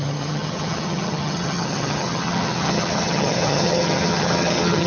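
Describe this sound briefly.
Off-road Jeep engine pulling hard under load as it churns through deep mud, its pitch stepping up and down with the throttle, while the tyres throw mud with a rising hiss. It gets louder as the Jeep comes closer.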